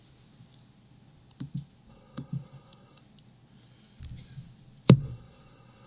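A few soft clicks and knocks, then one sharp, much louder knock a little before the end, over faint room hum.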